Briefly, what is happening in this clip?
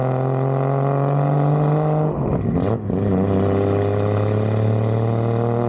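Nissan Skyline GT-R R33's RB26DETT twin-turbo straight-six pulling away. It starts as a low, uneven rumble.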